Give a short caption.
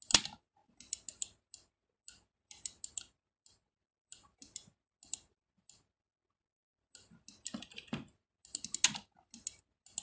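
Computer mouse and keyboard clicks, irregular and quick, often in little bunches, with short pauses between them.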